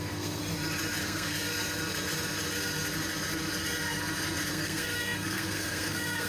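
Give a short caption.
An electric power tool running steadily: a motor hum with a constant rushing noise above it.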